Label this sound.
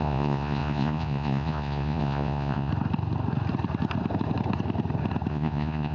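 dirt bike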